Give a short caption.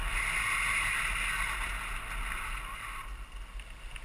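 Mountain bike riding fast down a dirt trail, heard from a helmet-mounted camera.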